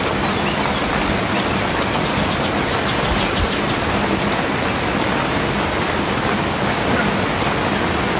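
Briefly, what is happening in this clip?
A steady, even rush of water noise, unbroken throughout.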